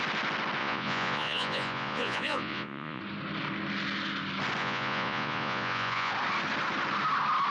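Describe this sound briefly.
Engine of an open military car revving up and down as it is driven hard.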